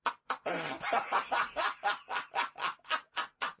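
A man's deep, throaty belly laugh: a long run of quick, breathy gasps of about four to five a second.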